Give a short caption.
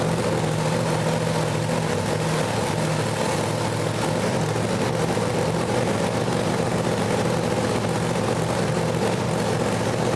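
Drag-racing funny car's V8 engine with open zoomie headers running steadily at idle during a warm-up run of a newly installed engine.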